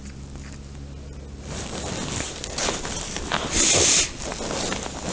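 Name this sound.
clothing rustle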